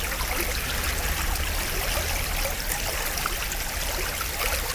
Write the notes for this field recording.
A small river flowing, called the Gambon.